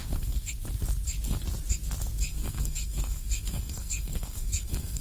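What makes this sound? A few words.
massage stick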